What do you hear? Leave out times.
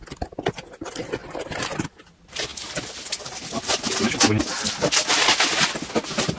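Packing tape on a cardboard shipping box being slit with a blade, with scattered scrapes and clicks.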